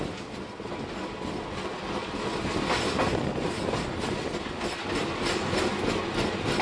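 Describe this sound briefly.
Passenger train running along the track, heard from the train itself: a steady rumble with a rapid run of wheel clicks over the rails.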